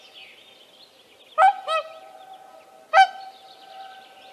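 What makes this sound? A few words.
swan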